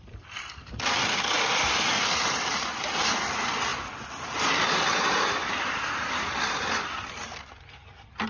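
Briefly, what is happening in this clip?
Grain feed poured from a bucket into a metal feed trough.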